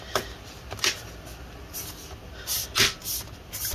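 Snap-fit plastic clips of an HP 14-dq1033cl laptop's bottom cover clicking into place as palms press the cover down: a few sharp clicks, the loudest about a second in and about three seconds in, with smaller ones after.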